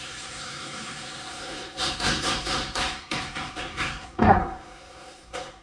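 Cordless drill driver driving a screw into a softwood door lining: a steady motor whine with a slightly rising pitch for about two seconds, then a run of rapid rattling knocks as the screw bites into the timber. One loud, sharp knock comes about four and a half seconds in, and a lighter click near the end.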